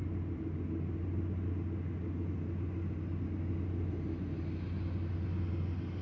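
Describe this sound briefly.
Steady low hum of a parked vehicle's engine idling, heard from inside the cabin.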